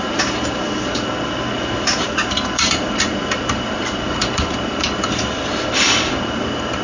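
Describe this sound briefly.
Scattered small clicks and taps as oscilloscope probe tips and hook clips are handled against a video deck's test-point pins and metal chassis.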